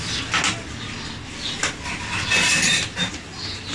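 Small metal clicks and a short scraping clink from a Phillips screwdriver backing out the screws that hold a laptop display panel to its metal side brackets. Two sharp clicks come about half a second and about two seconds in, with a longer scraping clink around three seconds.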